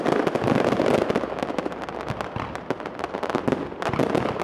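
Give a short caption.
Fireworks going off close by.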